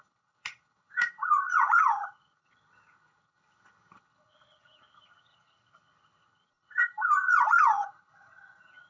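Black-naped oriole singing two short, fluting whistled phrases about six seconds apart, each a few looping notes that slide up and down in pitch.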